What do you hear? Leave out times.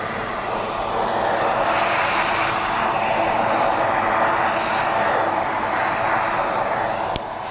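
Vacuum cleaner running steadily with a brush nozzle drawn over a cat's fur; the rushing suction noise swells and fades as the nozzle moves over the coat.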